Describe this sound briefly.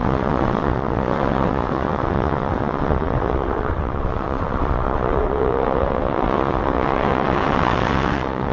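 Steady, loud wind noise as air rushes over an action camera's microphone in paragliding flight.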